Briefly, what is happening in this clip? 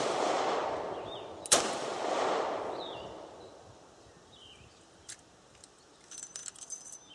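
Smith & Wesson M&P 360 revolver firing .38 Special rounds double action.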